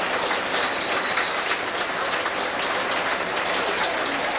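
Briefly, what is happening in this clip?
Steady, even background noise of a large indoor arena with a spectator crowd, under old videotape hiss.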